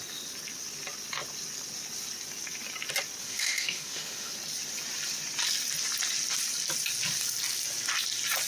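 Dried beef, melted butter and flour sizzling in a cast iron skillet as the flour starts to cook into a roux for gravy: a steady hiss with scattered crackles and pops, busier and a little louder in the second half.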